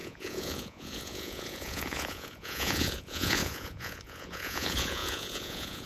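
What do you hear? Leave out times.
Plastic toy monster truck's wheels rolling and scraping through wet paint across paper, in several strokes.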